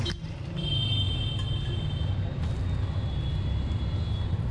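Steady low rumble of road traffic and a bus running close by, with a thin high tone coming in for a couple of seconds about half a second in.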